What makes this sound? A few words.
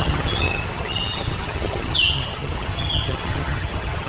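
bird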